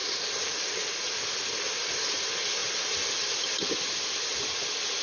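Steady hiss of food frying in a hot pan, with a single short click about four seconds in.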